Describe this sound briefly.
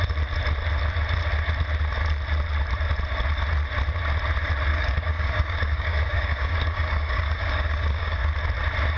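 Steady rush of wind buffeting the microphone of a handlebar-mounted camera on a road bike descending at high speed. The deep, loud rumble runs on without a break.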